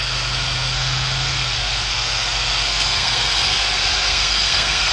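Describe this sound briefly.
Freight train rolling past close, its wheels clicking in a steady rhythm over the rail joints.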